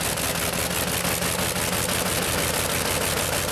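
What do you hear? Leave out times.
Curtiss-Wright 18-cylinder radial engine of a pulling tractor running steadily while it warms up just after starting, with a rapid firing beat.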